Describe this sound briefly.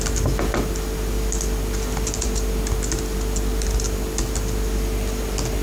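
Typing on a computer keyboard: irregular quick key clicks.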